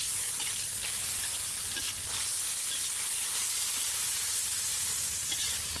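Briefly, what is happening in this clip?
Noodles, duck breast and vegetables sizzling hard in a hot cast-iron wok while being stir-fried, tossed with a long-handled metal skimmer that now and then scrapes and clicks against the pan.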